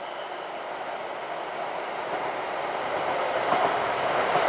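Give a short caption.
A diesel train passing.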